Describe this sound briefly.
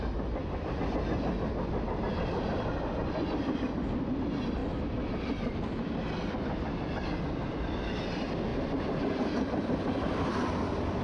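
Freight cars of a manifest train rolling past close by: a steady rumble of steel wheels on the rails with repeated clickety-clack as the wheels cross the rail joints.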